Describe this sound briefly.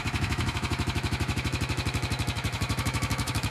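Small 301cc single-cylinder gasoline engine of a converted utility cart running steadily at idle.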